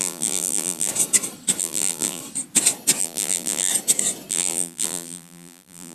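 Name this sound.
machete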